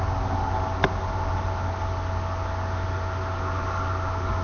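Steady low hum and hiss with a thin steady tone above it, and a single sharp click about a second in.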